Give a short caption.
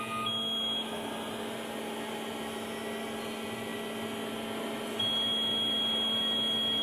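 Hot-wire foam cutting machine running: a steady electrical hum, with a high-pitched whine from its drive motors that switches on and off in steps.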